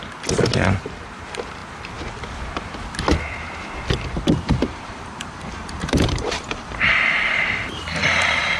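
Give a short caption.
Scattered hollow knocks and thumps on a plastic sit-on fishing kayak's hull as gear and phone are handled, several of them sharp and loud. A few short high-pitched calls come now and then in the background.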